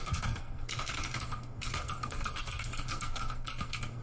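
Typing on a computer keyboard: a rapid run of key clicks spelling out a single word, broken by two short pauses.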